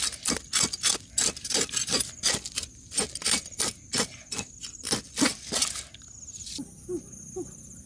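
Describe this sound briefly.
Cleaver blade scraping scales off a whole fish on a wooden chopping block.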